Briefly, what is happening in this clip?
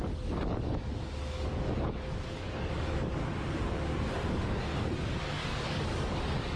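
Stabicraft aluminium boat running through choppy water: wind buffeting the microphone and spray hissing off the hull over a steady low engine rumble.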